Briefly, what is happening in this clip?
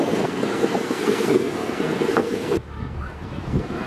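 Wind buffeting the microphone aboard a small boat under way on open water, with the rush of water beneath.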